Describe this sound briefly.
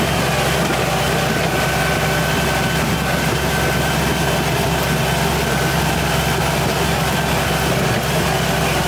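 Tractor engine running steadily while plowing snow, heard from the driver's seat.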